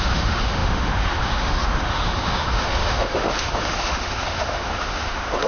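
A hooked bass splashes at the surface while being reeled in, with short splashes about halfway through and the loudest one near the end, over a steady low rumble and water noise.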